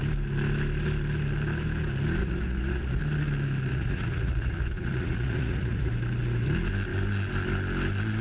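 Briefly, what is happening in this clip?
Dirt bike engine running under way, heard from on the bike. Its note rises and drops again and again as the rider works the throttle along the trail.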